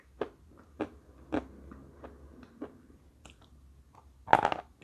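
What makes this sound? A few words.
chalk crunching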